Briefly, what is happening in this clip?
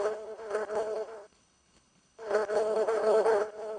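Buzzing of flying insects.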